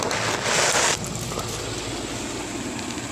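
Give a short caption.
Handling noise on a handheld camcorder's microphone.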